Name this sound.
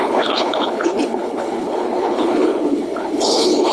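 room tone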